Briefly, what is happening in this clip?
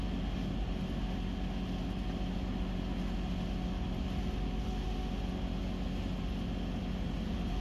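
Car interior noise while driving on a highway.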